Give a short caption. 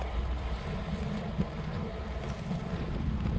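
Wind buffeting a bicycle-mounted action camera's microphone as the bike rolls along, a steady low rumble with road noise and a few light clicks.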